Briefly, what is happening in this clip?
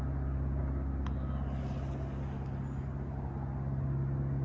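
A steady low hum, even and unchanging.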